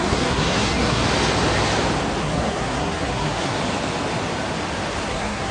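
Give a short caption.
Wind and sea water rushing past a coastal ship under way.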